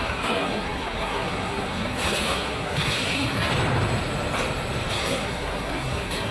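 Car assembly line factory noise: a steady machinery din from the overhead body conveyors and line equipment, with scattered metallic clanks and knocks. It swells to a louder rumble and clatter about two and a half to three and a half seconds in.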